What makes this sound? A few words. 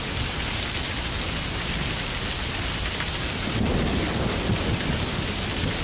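rain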